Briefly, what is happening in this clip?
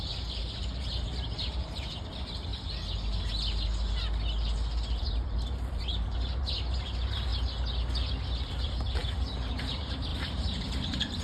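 Small songbirds chirping on and off throughout.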